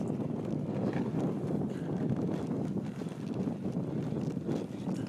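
Steady rushing noise of a moving dog sled gliding over a packed snow trail, mixed with wind buffeting the microphone.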